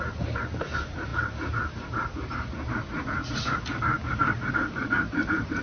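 Siberian husky dog panting rapidly, about five short breaths a second, with a brief rustle about halfway through.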